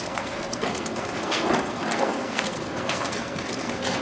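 Room noise with scattered, irregular clicks and taps.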